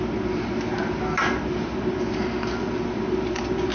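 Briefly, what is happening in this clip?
Silicone spatula folding chocolate mousse in a stainless steel mixing bowl: soft scrapes.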